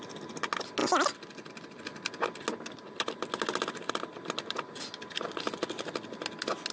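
Small clicks and ticks of a precision screwdriver working tiny Phillips screws out of a plastic mini projector case, the case being handled and turned. There is a quick run of ticks about three and a half seconds in, and a brief pitched sound about a second in.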